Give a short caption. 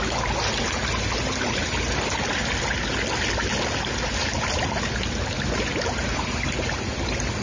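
Water splashing and churning with many small splashes as a crowd of hybrid magur catfish thrashes at the surface of a cement tank while feeding.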